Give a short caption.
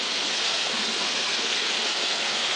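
Shallow, fast-flowing river water rushing and splashing around stones, a loud, steady rush close by.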